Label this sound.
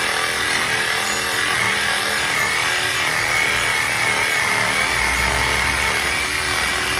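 reciprocating saw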